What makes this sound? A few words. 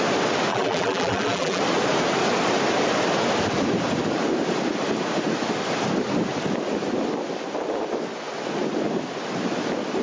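river rapids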